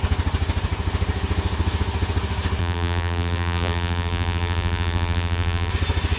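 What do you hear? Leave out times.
Sawmill band saw running steadily with a low hum while margosa (neem) planks are ripped through it.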